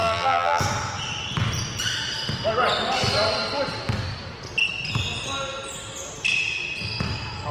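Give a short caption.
Basketball being dribbled on a hardwood gym floor, with many short, high-pitched sneaker squeaks and indistinct shouts from players, all echoing in a large gym.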